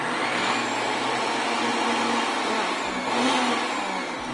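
Countertop blender running steadily at a constant whir, blending a thick cake batter of eggs, apple, raisins, carrot, coconut oil and rolled oats.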